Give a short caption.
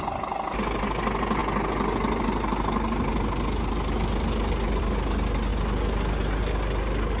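Scania R440 tractor unit's 13-litre six-cylinder diesel engine idling steadily.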